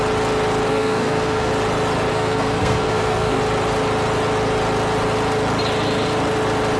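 Riding garden tractor's engine running steadily at an even speed as it drives, with a steady drone.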